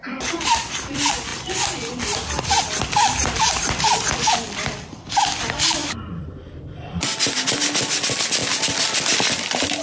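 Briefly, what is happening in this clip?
Crinkling foil (Mylar) letter balloon being inflated with a small plastic hand pump: two long stretches of rapid crackling and rustling.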